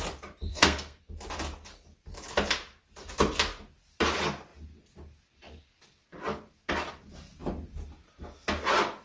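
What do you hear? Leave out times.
Kitchen knife chopping green chili peppers on a cutting board.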